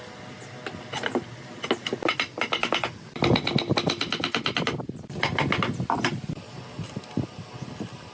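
Wooden mallet tapping a pine rail onto the threaded rods of a slatted chair panel, in three quick runs of rapid wooden knocks at about ten a second, the middle run the longest.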